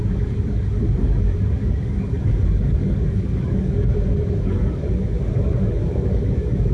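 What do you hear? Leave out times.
Steady low rumble of a passenger train running along the tracks, heard from inside the carriage.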